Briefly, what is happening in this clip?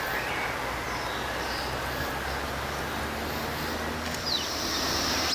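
Outdoor forest ambience fading in.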